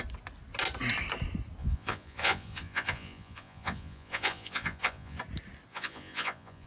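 Steel combination wrench clicking on a bolt as it is worked a short turn at a time, tightening it on a Tecumseh OHV mower engine's carburetor. About a dozen sharp, irregular metal clicks stop about six seconds in.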